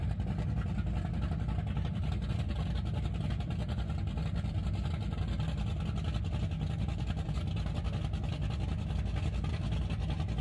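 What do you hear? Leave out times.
DCB M41 catamaran powerboat's engines running at idle as the boat creeps in at low speed, a steady low engine sound.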